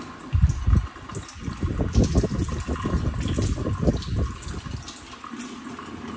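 Kitchen faucet running into a stainless steel sink while a monkey's hands are rubbed and rinsed under the stream, with irregular splashing for about four seconds before the flow settles to a steadier run.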